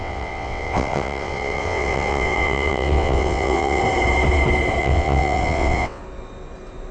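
A train running on rails, with a steady high whine or squeal and wheels clacking, growing louder. The sound cuts off abruptly about six seconds in, giving way to quieter background.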